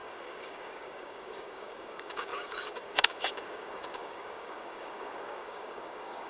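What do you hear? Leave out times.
Steady outdoor background noise of open countryside, with scattered faint high chirps.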